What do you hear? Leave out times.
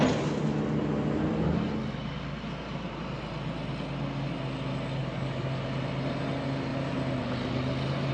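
Diesel engine of a cotton harvesting machine running under hydraulic load as its basket lifts and tips a load of cotton into a module builder.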